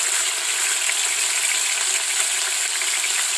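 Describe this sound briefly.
Fresh tuna steaks sizzling in hot oil in a nonstick frying pan, the sizzle growing louder as more pieces are laid in. A few sharp clicks sound over it.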